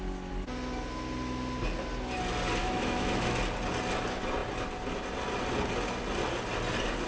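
Compact pivot-steer (articulated) loader's diesel engine running as the machine drives along, heard from the operator's seat, with a steady high whine over it. About two seconds in, the sound grows busier and louder and then holds.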